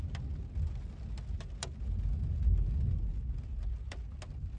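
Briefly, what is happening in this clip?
Rain drumming on a Jeep's roof and windows, heard from inside as scattered sharp ticks.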